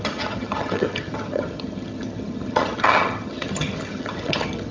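A small cardboard candy box being opened and handled: soft rustles and small scrapes, with one sharp, louder snap or tear about three seconds in.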